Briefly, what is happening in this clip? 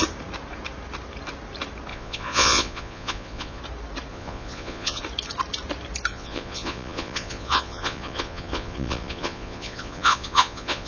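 Close-up chewing and crunching of crisp, spicy pickled dried radish: many small sharp crunches.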